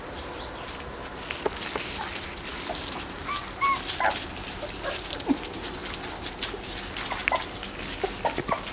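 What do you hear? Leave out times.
Four-week-old Finnish Lapphund puppies whimpering and yipping.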